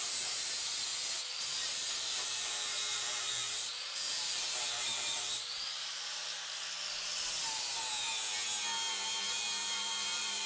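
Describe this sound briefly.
Angle grinder with a flap disc grinding down a steel weld bead on a chrome bumper, smoothing the weld. It runs continuously and loud, its motor pitch dipping and rising again many times as the disc bites into the metal and eases off, with a few very brief breaks.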